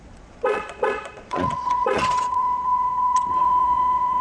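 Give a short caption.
Car being remote started from its factory key fob through an aftermarket remote starter: a run of short clicks and beeps.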